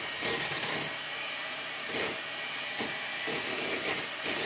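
Electric hand mixer running steadily, its beaters whipping cake batter in a glass bowl.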